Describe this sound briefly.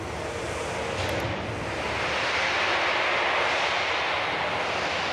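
Band saw and drive machinery of an automatic rebar sawing line running.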